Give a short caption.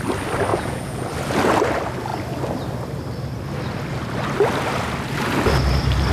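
Small waves washing onto a beach in repeated swells, with wind noise.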